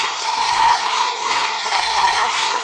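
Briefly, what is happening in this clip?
A group of students shouting and cheering together.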